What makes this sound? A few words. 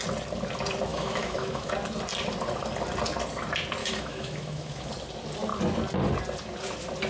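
simmering sauce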